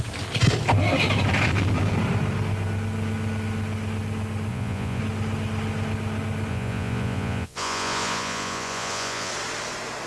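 Massey Ferguson 2000-series tractor's Perkins diesel engine started on the key: a few clicks and a brief crank as it catches, then it settles into a steady idle. It cuts off abruptly about three-quarters of the way through, giving way to a quieter rushing noise.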